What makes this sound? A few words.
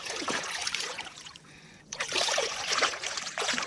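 water splashing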